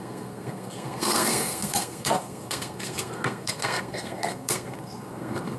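Nylon 550 paracord being handled and pulled through a clove-hitch loop: a soft rustle, then a run of light clicks and scuffs. It starts about half a second in and stops about a second before the end.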